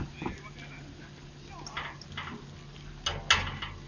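Steady low hum of chairlift station machinery, with scattered brief voices and two sharp knocks near the end.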